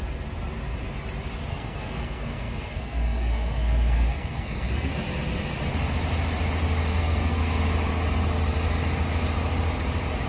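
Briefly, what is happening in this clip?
Semi-truck's diesel engine running with road noise, heard from inside the cab while driving.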